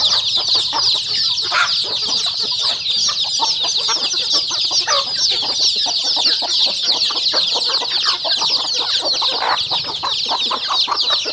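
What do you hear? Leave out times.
Chicken chicks peeping continuously, many at once in a dense high chorus, with a few louder, lower calls now and then.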